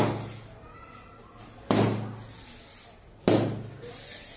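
Three balloons popped with a pin, one after another, about a second and a half to two seconds apart; each pop is sharp and loud and dies away quickly.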